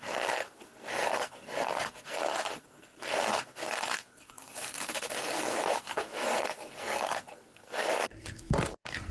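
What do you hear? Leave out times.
Cornstarch being shaken in a clear plastic tub.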